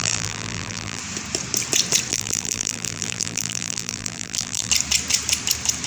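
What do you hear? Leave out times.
Thick blended chile sauce poured from a plastic blender jar over raw chicken pieces in a plastic bowl, over a steady low hum.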